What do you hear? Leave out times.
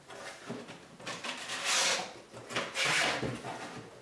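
Large cardboard shipping box being opened by hand: a series of scrapes and rustles as its flaps are pulled back and rub against each other.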